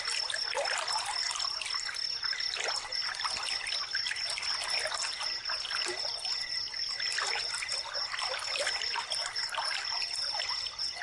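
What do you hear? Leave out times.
Shallow river water trickling and babbling steadily, with a continuous high-pitched, slightly pulsing trill of night insects over it.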